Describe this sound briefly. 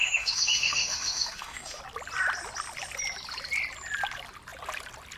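Outdoor ambience: a steady crackling hiss, over which short, rapid, high-pitched trills and chirps repeat in two spells with a lull between them.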